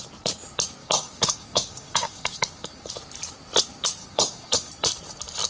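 Rhythmic pounding in a half coconut shell used as a mortar: sharp, hard knocks at about three a second, keeping an even pace.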